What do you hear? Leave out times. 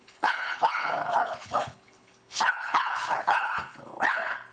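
Shih Tzu barking in rapid, excited runs while playing.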